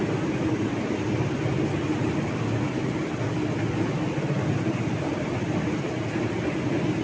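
Cotton ginning machinery running: a loud, steady mechanical noise from the gin stands. It cuts off suddenly near the end.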